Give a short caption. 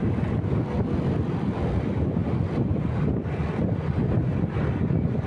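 Motorcycle riding at speed: steady wind rush over the microphone mixed with engine and road noise.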